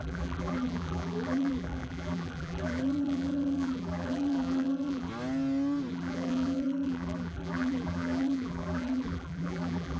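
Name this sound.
snowmobile engine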